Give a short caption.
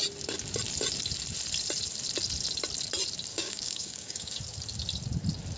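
Chopped garlic sizzling in hot oil in a metal wok, with a metal ladle scraping and clicking against the wok as it is stirred.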